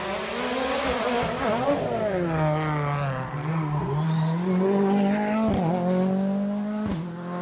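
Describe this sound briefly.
Rally cars' engines revving hard through a tight hairpin, the pitch climbing and dropping again and again with gear changes and lifts off the throttle, with a few sharp cracks and some tyre squeal.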